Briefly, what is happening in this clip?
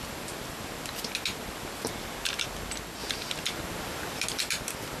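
Utility knife cutting through the rubber outer jacket of a power cord: scattered small clicks and scrapes.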